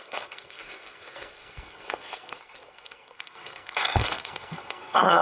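Plastic wrapping crinkling faintly as a packaged steamed cake and a plastic drink bottle are handled, then a thud as they are set down on a table about three and a half seconds in. Just after, a man's brief wordless vocal sound, the loudest part.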